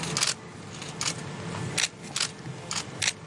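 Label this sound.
camera shutter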